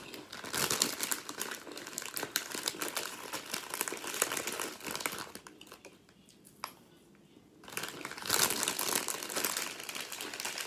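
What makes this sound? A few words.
packaging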